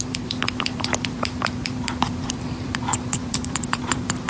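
African grey parrot eating from a baby food pouch, its beak and tongue working at the plastic spout: a quick, irregular run of sharp little clicks and smacks.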